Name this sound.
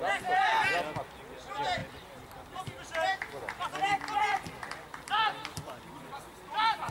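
shouting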